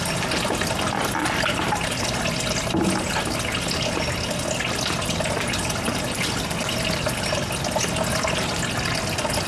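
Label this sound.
water pump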